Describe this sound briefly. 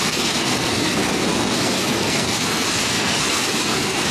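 Long rake of coal hopper wagons rolling past close by: a steady, very loud rumble and rattle of steel wheels on rail that keeps up without a break.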